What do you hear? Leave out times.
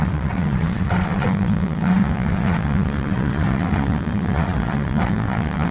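Freight train cars rolling past with a steady low rumble.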